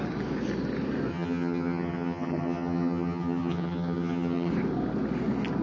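Turboprop airliner's engine running on the apron, a steady rumble that grows slightly louder as the camera approaches the aircraft.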